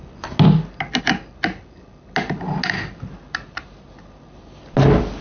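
Clicks, taps and knocks from the metal barrelled action of a Gamo Shadow 1000 air rifle being handled on a wooden table during reassembly, with one heavier knock about four and a half seconds in.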